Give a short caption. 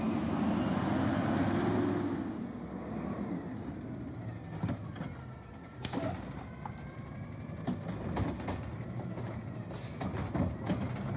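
Garbage truck with a Curotto-Can arm collecting a curbside cart. The diesel engine revs to drive the hydraulics, with rising and falling hydraulic whines.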